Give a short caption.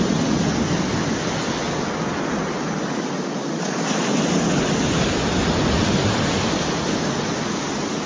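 Sea surf surging and breaking on the shore, with strong wind buffeting the microphone.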